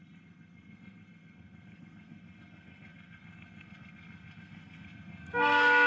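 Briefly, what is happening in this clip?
Twin WDM-3D diesel locomotives approaching, their engine rumble slowly growing louder.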